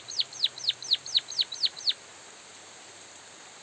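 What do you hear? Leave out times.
White-headed munia singing.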